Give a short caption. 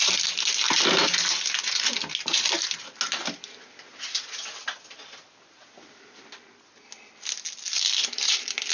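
Dry, papery onion skin crackling and tearing as it is peeled off an onion by hand, in two spells with a quieter pause between them.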